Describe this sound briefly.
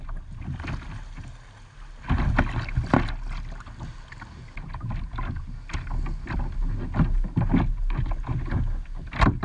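Water splashing and sloshing around a plastic kayak's hull, with wind rumbling on the microphone.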